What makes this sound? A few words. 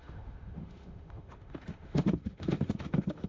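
knocking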